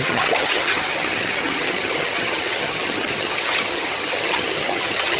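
Steady rush of flowing stream or waterfall water, with a few faint clicks near the start and a single sharp tick about two and a half seconds in.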